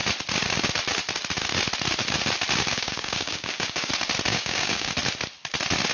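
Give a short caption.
Fireworks going off.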